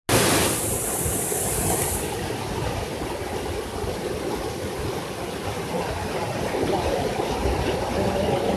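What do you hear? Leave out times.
Waterfall pouring into a rock pool, heard up close.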